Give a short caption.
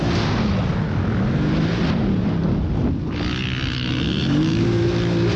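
Polaris ATV engine under way, its pitch rising and falling over and over as the throttle is opened and eased, with wind rushing over the helmet-mounted microphone.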